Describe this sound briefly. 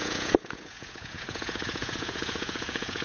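1:22-scale RC toy motorcycle's small electric motor and gears whirring with a fast rattle, and its plastic wheels running on rough pavement.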